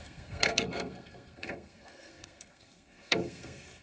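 A few sharp knocks and clicks of fishing gear and fish being handled in a small boat. Two come close together under a second in, one follows, and the loudest comes about three seconds in.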